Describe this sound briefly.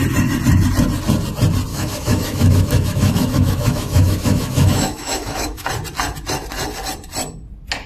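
Small wire brush scrubbed rapidly back and forth over the rusty steel tang of an old knife: a dense, continuous scratching.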